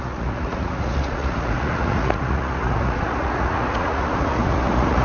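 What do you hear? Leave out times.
Boeing 787-9 airliner's Rolls-Royce Trent 1000 engines on final approach to land.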